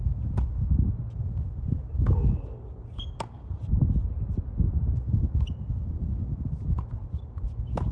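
A tennis rally: sharp racket-on-ball strikes every few seconds, a serve and then forehands, with fainter hits and ball bounces in between, over a steady low rumble.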